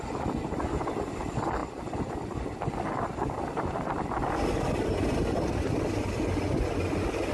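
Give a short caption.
The moving train's horn sounds in steady blasts.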